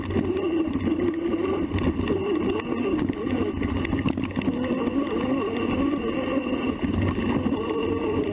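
A trail vehicle's motor running, its pitch rising and falling continually with the riding speed. Rattles and knocks come from riding over rough ground, thickest in the middle.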